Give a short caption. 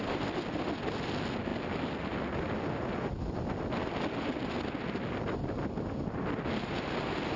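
Opel Speedster running at speed on a race track, heard from an onboard camera: the engine under load, buried in heavy wind rush on the microphone.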